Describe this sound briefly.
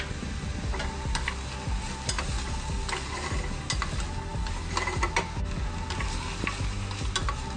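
Diced vegetables sizzling in olive oil in a stainless steel saucepan while a wooden spoon stirs them, with scattered light knocks and clicks of the spoon against the pan.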